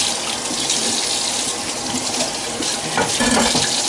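Kitchen tap running into the sink as something is rinsed under the stream, with a few knocks and clatter in the sink about two and a half seconds in. The water shuts off suddenly at the end.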